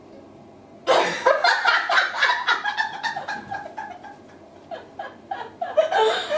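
Two women laughing together. After a quiet first second a burst of rapid, repeated laughter breaks out, trails off past the middle, and builds again near the end.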